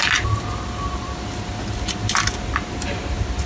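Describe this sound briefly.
Metal spoon and chopsticks picking a baked, hardened salt crust off pork belly skin in a foil-lined air fryer basket: scattered light clicks and scrapes of salt crumbs, spoon and foil.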